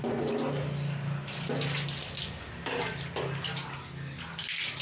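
Water thrown from a plastic dipper splashing against a louvered bathroom door, several splashes about a second apart, rinsing the door. A faint steady hum runs underneath.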